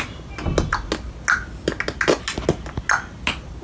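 Fingers snapping, about a dozen sharp snaps at an uneven pace.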